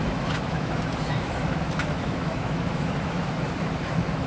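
Steady cabin noise inside an Airbus A380 taxiing after landing: the engines at idle give a low, even hum over a rushing background, with a couple of faint clicks.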